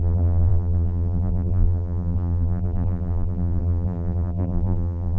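Deep, steady rumble of demolished high-rise towers collapsing and their debris settling, with a few faint crackles over it.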